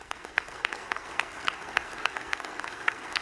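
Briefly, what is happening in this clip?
Audience applauding.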